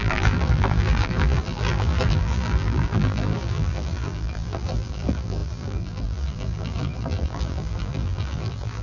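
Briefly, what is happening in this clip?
Hand truck wheeling a boxed Goodman condensing unit over grass and gravel.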